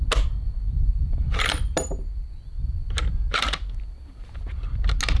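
About eight sharp metallic clicks at irregular intervals as a scoped rifle is handled and its scope turret is turned, some coming in quick pairs, over a steady low rumble.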